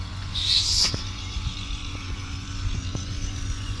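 A steady low motor hum, like an engine running, with a brief hiss about a second in.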